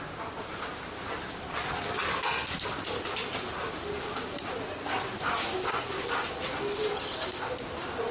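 Alaskan Malamutes vocalizing during rough play: a quick string of short whines and yelps mixed with sharp scuffling sounds, starting about one and a half seconds in, with one more short call near the end.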